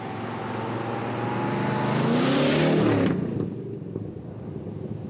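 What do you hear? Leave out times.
1968 Ford F-100's 351 Windsor V8 driving past and accelerating.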